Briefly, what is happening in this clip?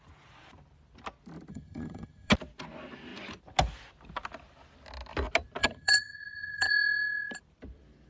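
Clicks and knocks as the rear console is opened and the glasses are handled.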